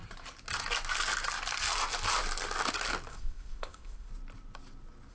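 Foil trading-card pack torn open and crinkled, a dense crackle lasting about two and a half seconds from just under a second in, followed by a few faint clicks.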